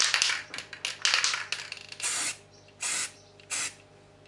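Aerosol can of satin black spray paint hissing as it coats a motorcycle brake master cylinder: a longer, uneven spell of spraying, then four short bursts under a second apart.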